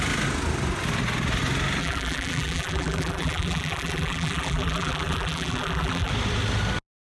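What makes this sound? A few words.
vehicle engine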